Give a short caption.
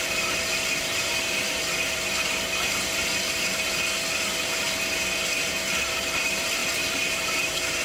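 Hyd-Mech DM-10/2 horizontal metal-cutting band saw running steadily, its blade cutting through a metal tube held in the vise, with a constant hum and whine.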